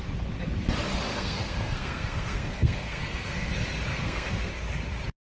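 Sea waves washing against a rocky seawall, with wind rumbling on the microphone and a couple of faint knocks. The sound cuts out briefly near the end.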